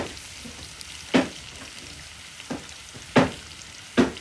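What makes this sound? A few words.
frying food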